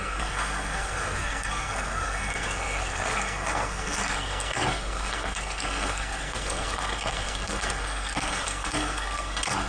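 Crab masala gravy sizzling in a steel pan, with a few sharp clinks of metal utensils against steel, the loudest about five seconds in.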